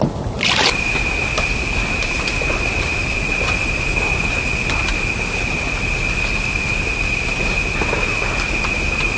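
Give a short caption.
Small splashes and water lapping at the surface.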